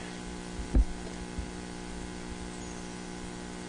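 Vibrating table running under a solar panel, a steady electric hum as it shakes the freshly poured silicone encapsulant so it levels out and the air bubbles work free. A single knock about a second in.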